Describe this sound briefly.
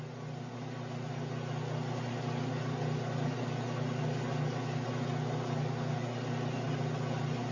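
Grizzly G9972Z bench lathe running steadily, its motor and drive humming as a tool cuts a piece of 6061 aluminum.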